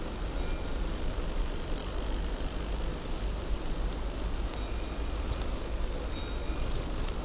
high-tension lines and cows - KODAMA document
Recording made by Hitoshi Kojo during KODAMA residency at La Pommerie